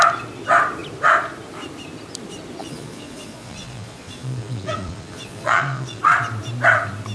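Belgian Malinois puppy barking: three sharp barks about half a second apart, then after a pause a softer bark and three more sharp barks at the same pace.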